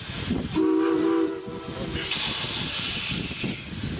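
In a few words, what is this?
steam locomotive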